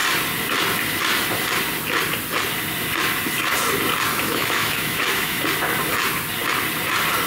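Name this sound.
chewing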